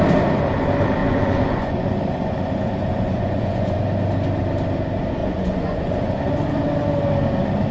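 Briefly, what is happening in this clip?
Daimler OM 457 hLA inline-six diesel engine of a Mercedes-Benz Citaro G articulated bus, running.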